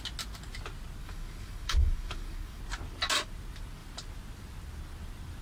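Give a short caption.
Irregular clicks and light taps from a tablet being handled and tapped: one sharp click, a quick flurry of small clicks, a click with a dull knock.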